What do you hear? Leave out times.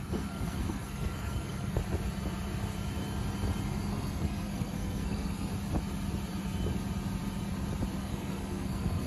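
Ski boat running at speed while pulling a water skier: a steady engine rumble with water rushing off the hull and wake, and wind on the microphone.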